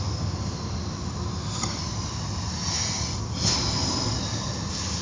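Automatic tunnel car wash heard from inside the car: a steady rumble of the wash machinery with the hiss of water spray, as cloth curtain strips drag and swish over the car. A louder swish comes a little past halfway.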